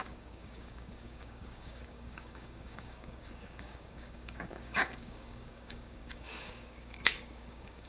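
Expo dry-erase marker writing on a whiteboard: faint scratching and squeaking strokes as a word is written, with a louder squeak about four and a half seconds in and a sharp click a couple of seconds later.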